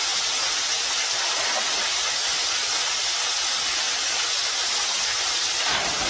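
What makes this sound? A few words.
pouring water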